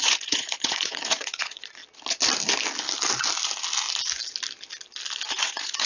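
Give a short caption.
Foil wrappers of Topps Chrome soccer card packs being crinkled and torn open by hand, in repeated bursts of crackling with brief pauses.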